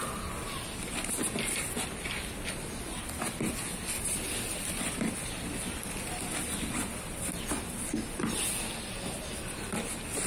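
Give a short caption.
Soft, scattered taps of pieces of bread dough being torn off and set down as balls on a floured wooden board.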